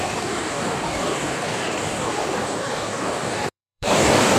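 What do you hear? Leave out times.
Rocky mountain stream rushing over boulders: a steady rush of white water.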